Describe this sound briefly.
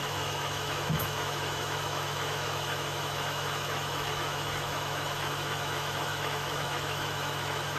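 NM byLW Q9+ vacuum laminating machine for phone screens running a laminating cycle: its pump hums steadily.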